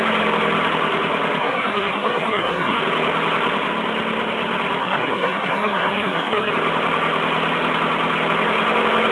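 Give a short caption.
Mercedes-Benz 170 Va (W136) four-cylinder side-valve petrol engine idling steadily through a stainless steel exhaust system.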